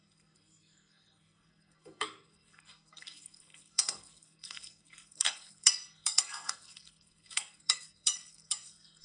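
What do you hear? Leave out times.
A spoon stirring sauced ditalini pasta in a glass bowl, clinking and scraping against the glass in irregular clusters of sharp clicks.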